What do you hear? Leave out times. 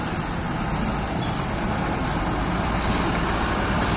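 Loaded diesel truck pulling up a slope as it drives past.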